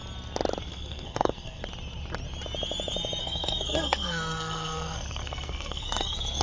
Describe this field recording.
Laysan albatross dance soundscape ... Sand Island ... Midway Atoll ... laysan calls and bill clapperings ... background noise from buggies ... open lavalier mics ... warm ... slightly blustery morning ...